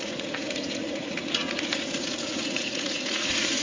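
Bacon sizzling and crackling in a cast iron skillet, a steady frying sound with many small pops.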